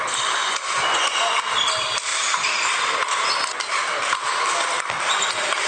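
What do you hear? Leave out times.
Ping pong ball clicking back and forth off sandpaper bats and the table during a rally, with more ball clicks from other tables over a steady hall background.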